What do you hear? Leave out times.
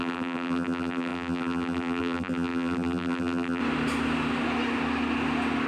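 Steady mechanical hum with a constant low drone, unchanging throughout, and a few faint ticks over it.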